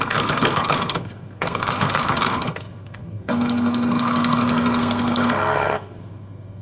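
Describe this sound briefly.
Commodore VC-1520 plotter's stepper motors, worked from its front buttons.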